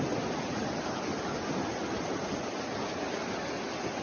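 Muddy flash-flood torrent rushing past in a steady, unbroken rush of water.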